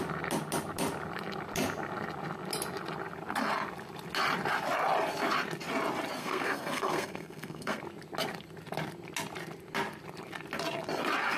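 Steel spoon stirring rice, vermicelli and milk in a metal pressure-cooker pot, with irregular sharp clinks and scrapes against the pot's sides and bottom, stirred to keep it from catching on the bottom.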